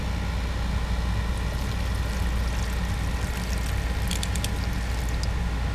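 Air conditioner running with a steady low hum, while water is poured from a jug into a plastic reservoir bucket, splashing from about two seconds in until about five and a half seconds in.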